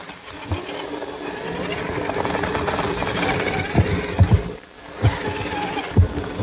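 Traxxas TRX-4 RC crawler's electric motor and gears whining as it crawls over rock, dropping out briefly near the middle, with several low thumps.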